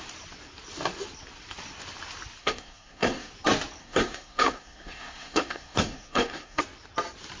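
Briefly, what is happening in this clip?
Machete chopping through green bamboo poles.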